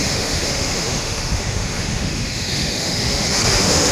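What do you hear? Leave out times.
Sea waves breaking and washing up a pebble beach.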